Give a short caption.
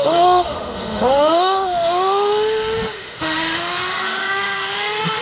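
Historic rally car engine revving hard.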